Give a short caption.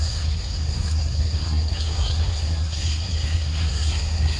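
Insects chirring in a steady high-pitched drone, over a constant low rumble, with a few faint scattered clicks and rustles.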